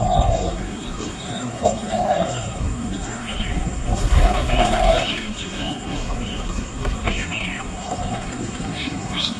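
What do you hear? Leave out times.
Birds calling.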